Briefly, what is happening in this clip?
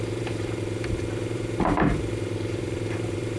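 Steady low electrical hum with a buzzy stack of tones, picked up by the recording microphone.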